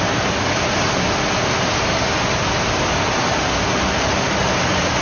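Steady, even rushing noise with no separate events, voices or changes in level.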